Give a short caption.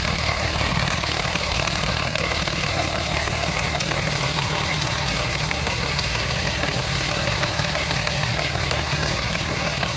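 2005 Dodge Ram 2500 pickup engine idling steadily, heard up close with the hood open.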